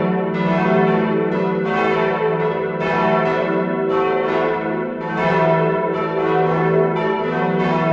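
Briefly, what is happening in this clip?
Several church bells ringing together.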